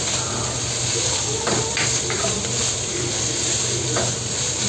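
Shredded chicken and diced meat frying in a nonstick wok with a steady sizzle, stirred with a spatula that clicks against the pan a few times about two seconds in and once more near the end.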